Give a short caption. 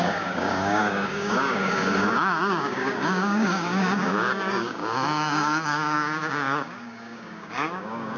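Several motocross bikes racing past one after another, their engines revving up and down and overlapping.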